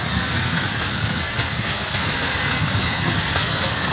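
Freight cars of an intermodal train carrying truck trailers on flatcars, rolling past close by: a steady noise of steel wheels on rail.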